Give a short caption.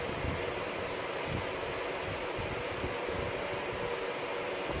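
Steady whir of a room fan with a faint hum, and faint scattered rustles of hair being combed out.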